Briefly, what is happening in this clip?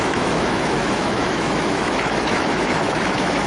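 Steady rush of a fast, rocky mountain river, with a few faint ticks.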